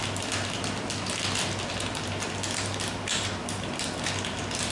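Small clear plastic parts bag crinkling and crackling in the hands as it is worked open, a quick run of small crackles with a few sharper ones about three seconds in, over a steady low hum.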